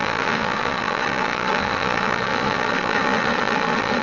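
42 V cordless electric mini chainsaw running steadily.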